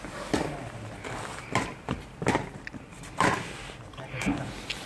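Badminton rackets striking a shuttlecock back and forth in a rally: four sharp hits roughly a second apart, the fourth the loudest.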